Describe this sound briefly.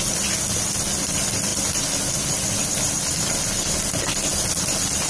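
Sabudana vadas shallow-frying in refined oil in a nonstick pan.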